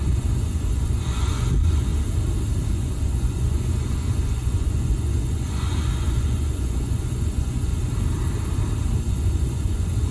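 Steady low background rumble, with one low thump about one and a half seconds in.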